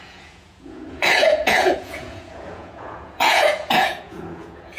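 A person coughing, sick with illness: two short fits of two or three coughs each, about half a second in and again about three seconds in.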